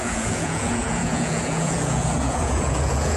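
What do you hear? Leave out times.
A passing motor vehicle.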